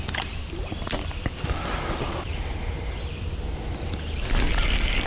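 Spinning rod and reel being handled and cast: a single sharp click about a second in, a few faint ticks, and rustling handling noise near the end.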